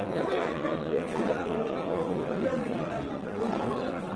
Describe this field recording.
Yangjae Dakjip(chicken center), interior noise, people eating & drinking, 양재닭집, 내부 소음